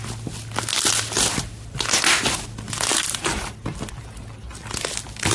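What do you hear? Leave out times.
Thick slime being stretched and torn apart by hand, giving irregular bursts of crackling and tearing.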